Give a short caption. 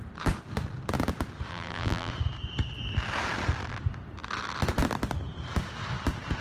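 Fireworks display: aerial shells bursting in a rapid run of sharp bangs and crackles.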